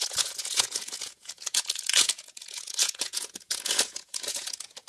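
Foil wrapper of a trading-card pack being torn open and crinkled by hand: a dense, irregular run of crackling rips, loudest about two seconds in.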